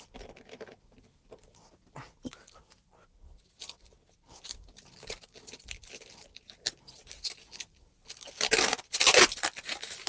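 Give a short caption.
Thin protective plastic film being peeled and ripped off a guitar pickguard, crackling and crinkling irregularly.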